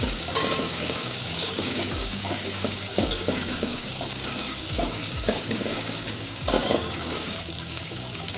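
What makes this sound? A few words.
frying nuts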